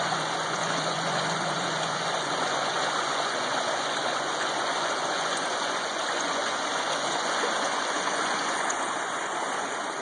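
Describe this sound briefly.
Shallow creek water running steadily over stones and a small rocky cascade.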